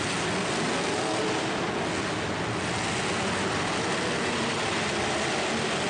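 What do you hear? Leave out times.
Many demolition derby cars' engines running and revving together in a loud, steady din.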